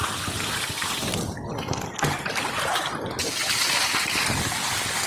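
Water poured from a plastic bucket splashing onto the ground in two long pours, the second starting a little past halfway, with a single short knock in the gap between them.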